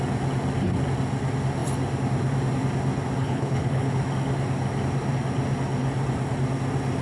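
Steady low hum of room noise, with a brief soft knock about half a second in and a faint click around one and a half seconds in.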